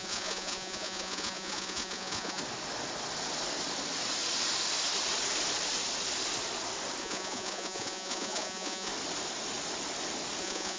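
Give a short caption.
WashTec SoftCare 2 Pro rollover car wash running: water spraying and spinning cloth brushes scrubbing a car make a steady rushing wash.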